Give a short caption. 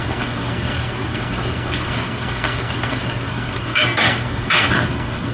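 Steaks and sliced potatoes frying in skillets with a steady sizzle while a fork stirs them.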